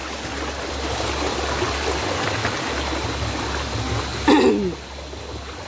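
Shallow mountain stream rushing and trickling over a rocky bed, with a short voice whose pitch falls about four and a half seconds in; the water sound drops a little in level after it.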